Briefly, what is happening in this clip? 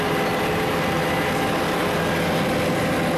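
Tour helicopter in flight, heard from inside the cabin: a steady, loud drone of turbine engine and rotor with a few constant whining tones.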